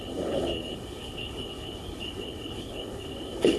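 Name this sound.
baseball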